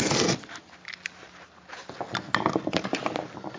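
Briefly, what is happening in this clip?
Cardboard shipping box being opened by hand: repeated bursts of tearing and rustling as packing tape comes off and the flaps are worked loose.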